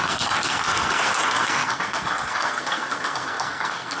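Audience applauding, loudest in the first couple of seconds and then tapering off.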